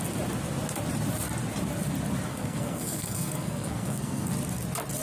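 Clear plastic wrapping crinkling in short bursts as a plastic-wrapped bicycle part is handled, over a steady low background rumble, with a couple of sharp clicks.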